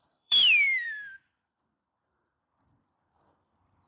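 A loud human whistle: one falling note that starts about half a second in and slides down over just under a second. It is a pigeon fancier whistling to his flying flock of kash pigeons.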